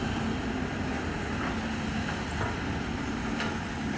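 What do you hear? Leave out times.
Diesel engines of the Cat 320 and the long-reach Hyundai excavator working hard in deep mud, a steady drone with a held hum, broken by a scattered series of knocks and clanks from the digging.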